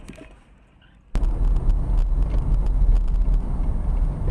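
In-cabin engine and road rumble of a moving car, picked up by a dashcam. It cuts in abruptly about a second in, after a short fade to quiet. A faint steady high whine runs over it.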